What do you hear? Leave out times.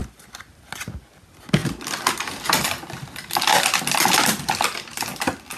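Clear plastic toy packaging being handled.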